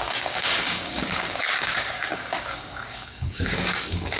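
Sheet of origami paper being folded and creased by hand: soft rustling with scattered short, crisp crackles as the folds are pressed down.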